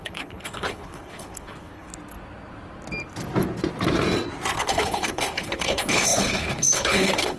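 Drink vending machine dispensing a bottle: a low thud as it drops into the tray about three and a half seconds in, then clattering and knocking as the retrieval flap is pushed open and the bottle is pulled out, with a few light clinks.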